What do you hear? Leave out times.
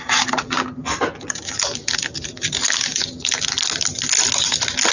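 A few light clicks of trading cards being handled.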